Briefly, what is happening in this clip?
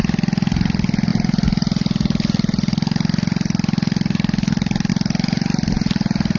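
Small motorcycle engine running while towing a plow through soil, under load.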